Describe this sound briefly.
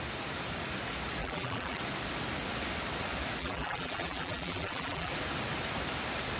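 A low, wide waterfall, about 3 m high and 20 m across, made of many thin strands of water falling over a mossy rock face into a shallow pool, splashing steadily.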